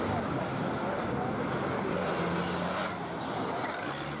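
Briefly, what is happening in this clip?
Tatra Dakar rally truck engines running on the track, the engine note rising and falling as the trucks accelerate and slow.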